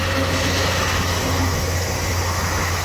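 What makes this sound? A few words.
train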